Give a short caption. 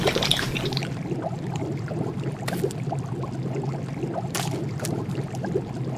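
A pot of broth bubbling and gurgling, with a steady low hum underneath.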